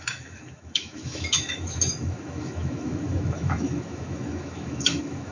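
A metal fork and a mug clinking against a ceramic plate and a glass tabletop several times, sharp single clicks, while soft cubed mango is chewed.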